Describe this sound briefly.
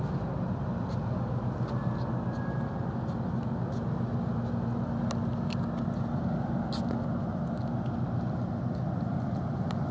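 A large engine running steadily at idle: a constant low drone with a pitched hum.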